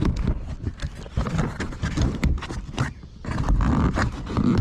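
Cardboard box being opened and handled: irregular scraping, rustling and small knocks of the flaps and cardboard.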